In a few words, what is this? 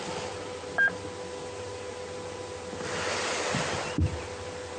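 birds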